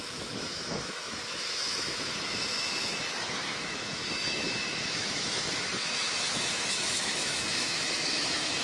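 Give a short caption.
Jet airliner engines on a runway: a steady rush of turbofans with a faint high whine, as a twin-jet rolls out and a Boeing 737 touches down and slows.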